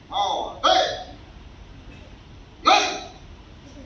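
Three short, sharp karate shouts: two in quick succession about half a second in, a third near the three-second mark.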